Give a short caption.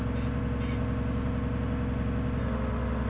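Tractor engine running steadily, heard from inside the cab while driving.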